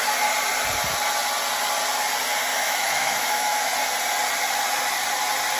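Handheld hair dryer blowing steadily over wet watercolour paper, an even rush of air with a thin steady whine in it.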